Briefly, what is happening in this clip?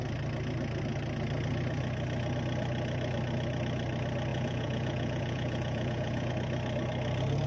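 New Holland TCE 50 compact tractor working a flail mower through weeds.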